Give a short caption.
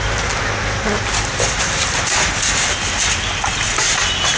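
Wire-mesh cage trap rattling.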